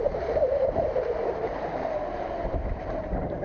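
UAZ-469 engine working hard through a water-filled mud rut, its note rising and falling, with mud and water splashing and wind buffeting the microphone.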